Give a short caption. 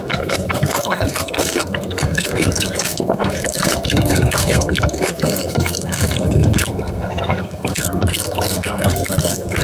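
Close-miked eating sounds: rice and egg curry gravy squished together by hand and chewed by mouthful, a steady run of small wet clicks and squelches.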